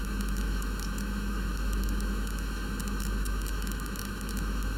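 Steady hiss with a low electrical hum: the background noise of a desk microphone, with no other sound over it.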